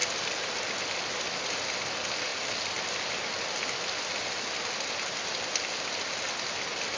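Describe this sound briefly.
Steady rain falling, heard as an even hiss that does not change, with a few faint ticks now and then.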